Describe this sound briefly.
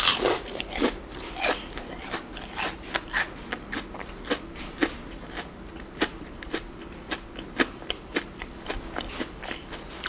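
Close-miked bites into a crispy breaded, deep-fried shrimp donut.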